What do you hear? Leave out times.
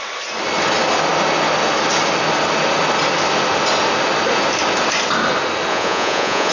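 A CNC cutting torch hisses steadily as it cuts steel plate.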